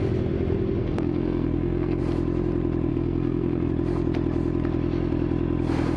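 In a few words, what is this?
motorcycle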